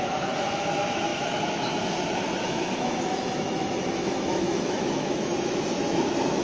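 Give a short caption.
Sydney Trains Waratah double-deck electric train pulling out of the platform: steady wheel-and-rail rumble under a motor whine that slowly climbs in pitch as it gathers speed.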